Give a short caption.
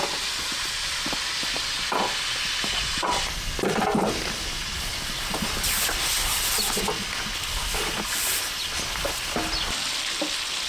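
Hot oil sizzling steadily around whole fish frying in a wide pan, in two long stretches.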